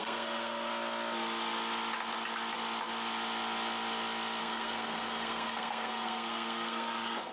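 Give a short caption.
Sunnen hydraulic shop press's pump motor running with a steady hum.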